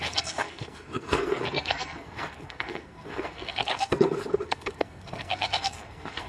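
Goats bleating repeatedly, several short high calls spread through, among scattered knocks and rustles close to the microphone.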